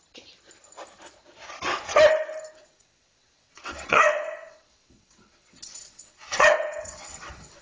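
A dog barking three times, about two seconds apart, during play chasing between two dogs, with light tapping and scuffling between the barks.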